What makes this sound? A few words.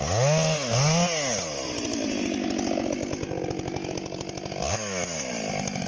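chainsaw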